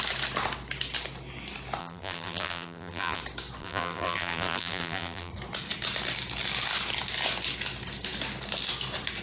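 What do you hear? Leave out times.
Foil booster-pack wrapper crinkling and crackling as it is picked up, handled and opened.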